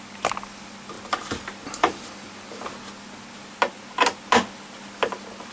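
Hand screwdriver tightening screws into the plastic base of a Bose SoundDock Series II speaker: irregular small clicks and knocks of the screwdriver against the screws and housing, the loudest about four and a half seconds in.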